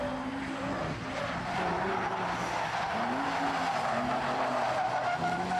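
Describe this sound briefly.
Drift cars sliding sideways: high-revving engines rising and falling in pitch over a continuous screech of tyres.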